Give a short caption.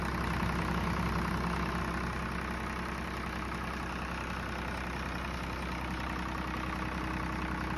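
Kirloskar 3R-1040 three-cylinder diesel engine of a 30 kVA generator set running steadily after a complete overhaul.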